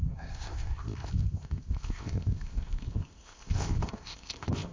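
Water splashing and lapping around a kayak's hull beside a person swimming in it, over a rumble of wind on the microphone. Near the end come a few sharper splashes and knocks as the swimmer grabs the side of the kayak.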